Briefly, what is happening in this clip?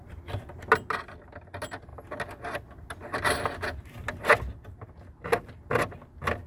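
Irregular clinks, rattles and knocks of metal parts (wires, conduit locknuts, screws) being handled in and against the metal enclosure of an RV automatic transfer switch. Three knocks stand out as louder.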